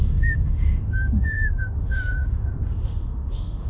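A man whistling a short tune in brief notes of changing pitch, over a steady low rumble.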